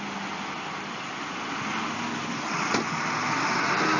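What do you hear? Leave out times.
A dump truck's engine running as it drives through fast floodwater.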